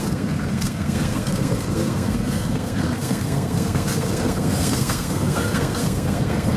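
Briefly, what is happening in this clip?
Vehicle engine and tyres heard from inside the cabin, a steady low rumble with a faint constant hum, driving over a rutted snowy track.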